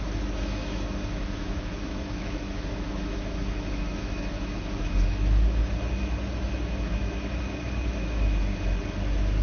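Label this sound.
rumble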